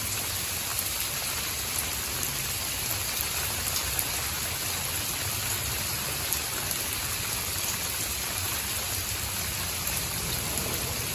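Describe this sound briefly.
Steady rain falling on leaves and a garden bed.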